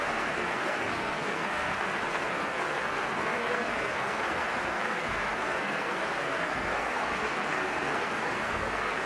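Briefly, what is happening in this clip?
Long, steady applause from a packed parliamentary chamber: hundreds of members on their feet clapping in a standing ovation.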